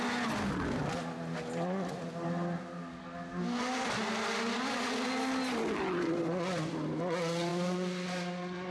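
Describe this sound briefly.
Rally cars driven flat out one after another, among them a Peugeot 106 and a Suzuki Swift. The engines rev hard, their pitch climbing and dropping with each gear change and lift, with gravel sprayed from the tyres through the corner.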